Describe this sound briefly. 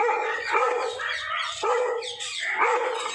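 Bakarwal dog, a Himalayan livestock-guardian breed, barking repeatedly in short, uneven runs: territorial alarm barking at a stranger.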